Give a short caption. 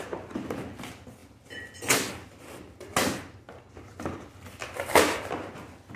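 Cardboard shipping box being cut open with a box cutter and handled: irregular scraping, rustling and tearing of cardboard and packing tape, with knocks as the boxed player is pulled out.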